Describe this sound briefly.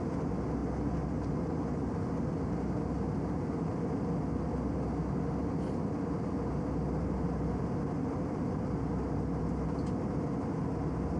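Steady drone of a jet airliner's engines and airflow as heard inside the passenger cabin in flight.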